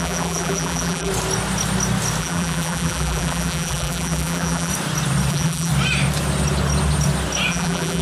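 Pasture ambience around grazing cattle: a steady low hum under a high chirp that repeats several times a second for the first half. A few short bird-like calls come toward the end.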